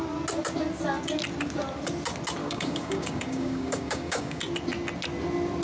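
A string of short, sharp clicks or smacks at uneven spacing, about three a second, over faint steady low tones.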